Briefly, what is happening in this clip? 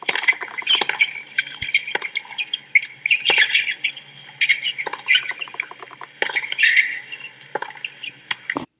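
Tennis rally on a hard court: sneakers squeaking in short chirps as the players change direction, with sharp pops of the ball off the racquet strings.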